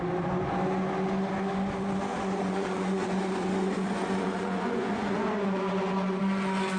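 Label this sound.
race car engine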